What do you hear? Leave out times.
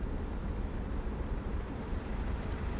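Steady low rumble of an idling motor vehicle engine.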